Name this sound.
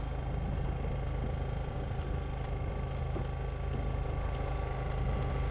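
engine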